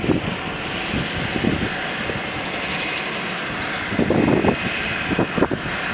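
Steady rushing noise from a parked Boeing 737-300, with irregular low wind buffeting on the microphone, heaviest from about four to five and a half seconds in.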